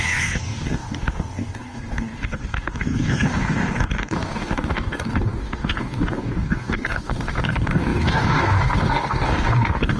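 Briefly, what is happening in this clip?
Scuba regulator breathing heard underwater.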